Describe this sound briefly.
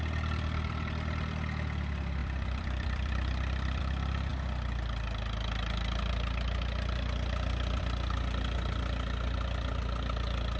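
1951 Allis-Chalmers WD tractor's four-cylinder gasoline engine idling steadily.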